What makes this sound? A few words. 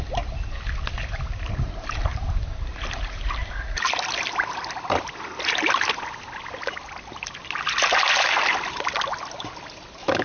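water sloshing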